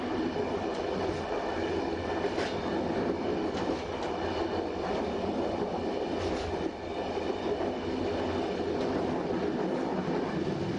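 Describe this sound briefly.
Passenger train running at speed on jointed track, heard from on board: a steady rumble of wheels on rails with occasional clicks as the wheels cross rail joints.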